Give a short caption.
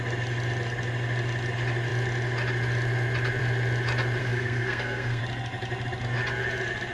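KitchenAid Classic stand mixer running steadily with a drum shredder attachment, shredding chunks of chilled cheddar.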